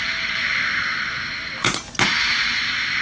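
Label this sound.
filling machine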